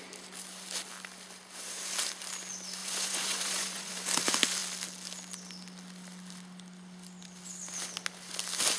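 Footsteps and rustling on a dry forest floor of needles, grass and twigs, with sharp crackles about halfway through and again near the end. A steady low hum runs underneath.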